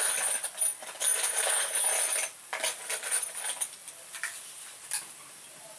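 Irregular scraping and rasping of carpentry work on wood, dense for about three seconds, then a few scattered sharp knocks.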